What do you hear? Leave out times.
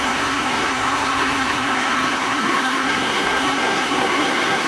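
Electric countertop blender running steadily as it purées a yogurt, berry and ice shake.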